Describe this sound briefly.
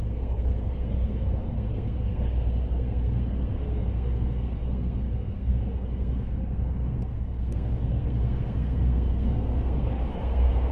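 Cabin noise of the Hakutaka limited express electric train running at speed: a steady low rumble of wheels on rail with a hiss of running noise.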